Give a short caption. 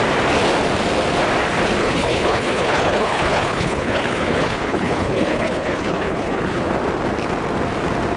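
Steady wind rush buffeting the helmet-mounted microphone as a Triumph Tiger 800 XCx rides along a dirt road, with the bike's three-cylinder engine running underneath.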